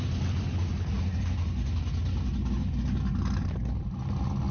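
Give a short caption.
Third-generation Camaro engine running at idle, heard low beside the car near its exhaust.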